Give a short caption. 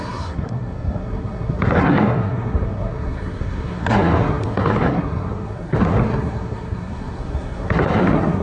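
Aerial firework shells bursting overhead.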